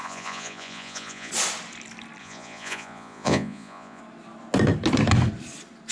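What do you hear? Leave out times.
Hot coffee poured from a glass carafe into a ceramic mug, a splashing pour whose pitch rises a little as the mug fills.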